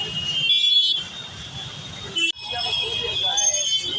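Busy road traffic rumbling with vehicle horns honking, a shrill multi-tone horn loudest about a second in. The sound breaks off sharply about halfway through, and a voice is then heard over the traffic.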